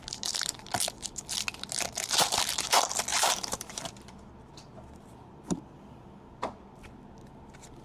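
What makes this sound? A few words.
foil wrapper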